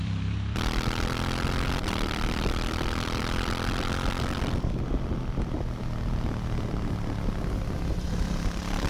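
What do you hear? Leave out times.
KTM 790 Duke's A2-restricted parallel-twin engine pulling hard along a mountain road, its revs rising and falling through the gears and bends. Wind rush on the microphone comes and goes.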